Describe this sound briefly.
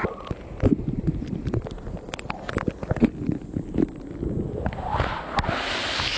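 Water from a small waterfall falling onto and around a close-held camera's microphone.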